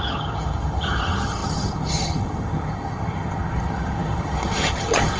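A pitching wedge striking a golf ball on a full approach shot: one sharp, crisp click near the end. The contact is clean, an "absolute pinch".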